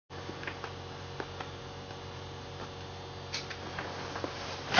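Scattered faint ticks and clicks from a spinning rod and reel being handled, over a low steady hum. A short, loud noisy burst comes near the end.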